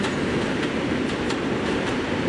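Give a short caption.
R32 subway train pulling out of an elevated station.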